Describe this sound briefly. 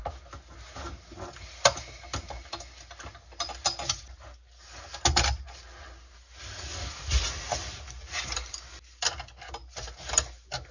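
Irregular knocks, clicks and rubbing as the plastic sink drain trap and pop-up parts are handled and worked with pliers.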